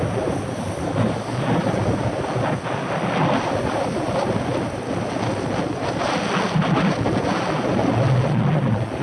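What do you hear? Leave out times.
Wind buffeting the microphone of a handlebar-mounted camera on a moving bicycle: an uneven rumble that surges and eases.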